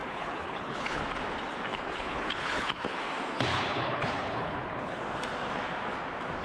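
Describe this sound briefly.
Ice hockey play heard close up from a helmet-mounted camera: skate blades scraping and carving the ice in strides, with sharp clicks of sticks and puck, occasional thuds and players' indistinct shouts.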